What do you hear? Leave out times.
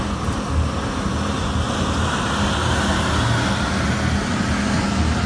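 Electric air blower of a bouncy-castle inflatable running with a steady hum and rush of air.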